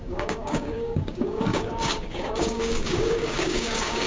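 A bird cooing: short, low, level notes repeated several times. Over it come the clicks and rustles of a cardboard gift box being handled, the sharpest click near the end.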